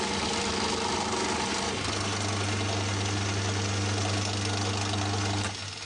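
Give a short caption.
Metal lathe turning down an annealed cold chisel: the cutting tool chatters as it runs over the chisel's flats in an interrupted cut, over the steady running of the lathe.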